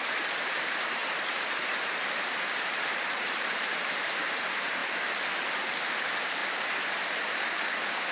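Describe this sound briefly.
Shallow river rushing over rocks in small rapids: a steady, even rush of water with no breaks.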